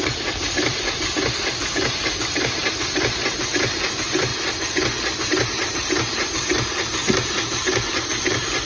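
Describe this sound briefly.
3D-printed Grasshopper beam engine running on compressed air: a steady hiss of exhausting air with rapid chuffing and light mechanical clatter.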